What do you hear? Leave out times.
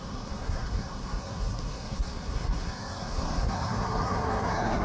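A motor vehicle approaching.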